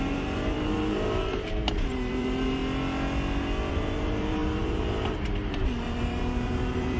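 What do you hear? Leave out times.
Acura TL's V6, with pre-cat deletes, J-pipe and aftermarket muffler, accelerating through the gears.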